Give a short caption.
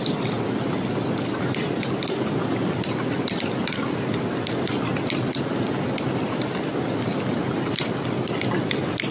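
Sleet or rain drops ticking on the outdoor camera's housing.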